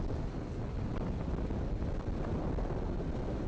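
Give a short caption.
Heavy wind buffeting on a helmet-mounted microphone, mixed with a motorcycle running along at road speed.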